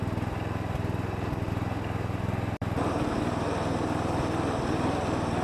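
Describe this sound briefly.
Castel Garden lawn tractor engine running steadily while the tractor drives.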